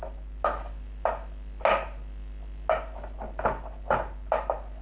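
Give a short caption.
Small kitchen knife slicing brown mushrooms on a wooden cutting board.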